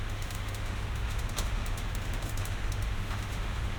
the city, the country & me: july 17, 2012
99 facets of rain
Berlin, Germany, 17 July 2012, 02:04